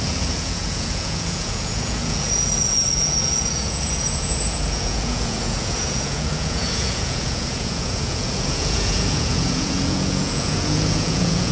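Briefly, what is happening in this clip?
Urban road traffic at a roundabout: a single-decker bus pulling away from its stop and cars passing, with engine notes rising several times as vehicles accelerate over a steady rumble.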